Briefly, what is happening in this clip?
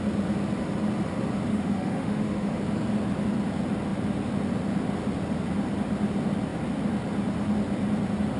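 American Pacemaker 25" x 120" geared-head engine lathe running with its spindle at about 96 RPM: a steady, loud drone from the headstock gearing and drive.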